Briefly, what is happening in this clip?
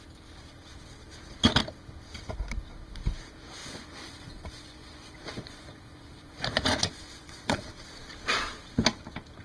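Scattered sharp clicks and short scraping rustles as a wire stripper is worked and small wires and parts are handled.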